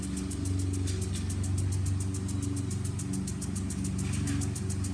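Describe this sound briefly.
A lawn mower engine running steadily.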